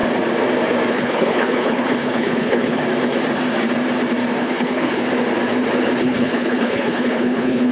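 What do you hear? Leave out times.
Corail passenger coaches of a train rolling past along the platform track: a steady rumble of wheels on rails with a humming tone underneath.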